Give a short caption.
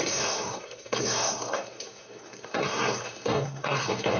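Spatula scraping and stirring paneer curry in a metal karahi.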